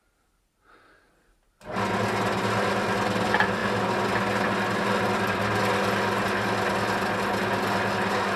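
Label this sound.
drill press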